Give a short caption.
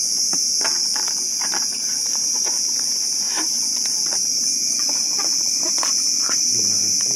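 Dense forest insect chorus at night, a steady high-pitched shrill that is the loudest sound throughout. Over it come scattered light crinkles and clicks of plastic food pouches and a bag being handled.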